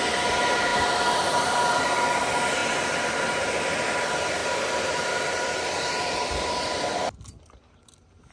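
Cooling fans of a portable resistive load bank running, blowing air through its heating elements: a steady rush of air with a high whine. The sound stops suddenly about six and a half seconds in, leaving faint clicks.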